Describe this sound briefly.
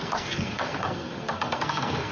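Table tennis ball bouncing and tapping between points: a string of faint, sharp, irregular clicks.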